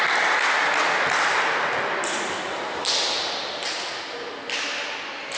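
Applause dying away in a large sports hall, then about five sharp knocks of a volleyball on the hard court, roughly a second apart, each echoing in the hall.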